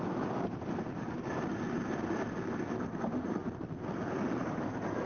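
Steady road noise of a car driving at highway speed, heard from inside the cabin: tyre and engine rumble.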